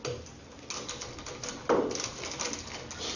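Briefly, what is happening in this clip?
Irregular small metallic clicks and rattles of parts being handled and fitted on a Minn Kota trolling motor's lower unit during reassembly.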